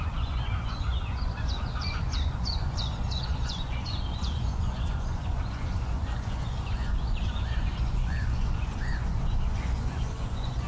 Soundscapes > Nature
An ambience recording at Middleton Lakes, Staffordshire. Day time. Recorded with a Zoom F3 and 2 Em272Z1 Omni directional mics.
recording, nature, birds, ambience, field